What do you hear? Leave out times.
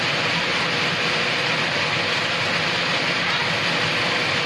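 Rain falling steadily, an even hiss that does not let up.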